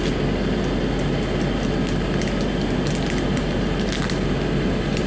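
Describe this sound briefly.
Magic.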